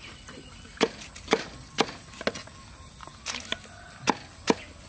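Knife chopping banana flower on a round wooden chopping block: sharp, irregular knocks, roughly two a second, some louder than others.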